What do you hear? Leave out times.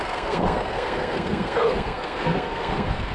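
Wind buffeting the microphone of a camera worn by a road cyclist riding on asphalt.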